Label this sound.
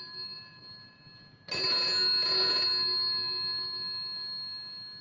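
telephone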